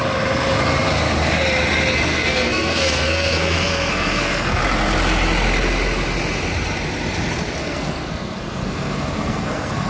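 Loaded sugarcane trucks driving past at close range, their diesel engines running steadily under load. A deep engine rumble grows stronger about halfway through.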